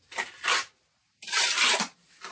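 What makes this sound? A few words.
trowel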